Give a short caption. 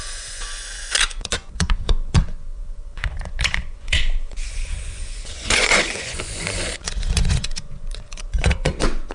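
Close-miked mechanical clicks, snaps and rattles from an all-metal Asahi Pentax 35 mm film SLR as its controls are worked by hand. The clicks come irregularly.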